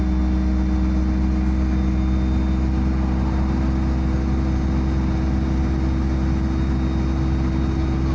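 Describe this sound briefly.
City bus interior while driving: a steady engine and drivetrain drone with a whining tone that holds level.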